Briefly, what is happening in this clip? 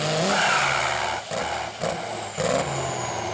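Super stock pulling tractor's engine running hard at high revs under load as it drags the weight sled.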